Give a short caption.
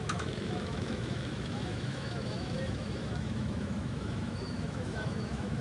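Busy street ambience: steady road traffic with people talking in the background.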